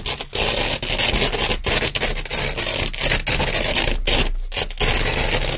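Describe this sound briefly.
Hook-and-loop (Velcro) fabric pieces being peeled off a Velcro board, ripping in several long pulls separated by short quiet gaps.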